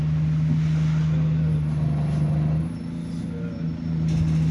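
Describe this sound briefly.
Alexander Dennis Enviro200 Dart single-deck bus running under way, heard from the passenger saloon as a steady low engine drone.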